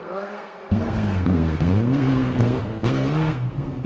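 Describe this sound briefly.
Rally car engines revving hard, their pitch climbing and dropping again and again through gear changes. There are three separate passes one after another.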